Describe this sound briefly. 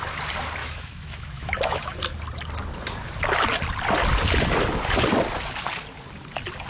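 A golden retriever puppy splashing and wading through shallow water, close to a microphone on his harness: irregular splashes and sloshing over a wash of water.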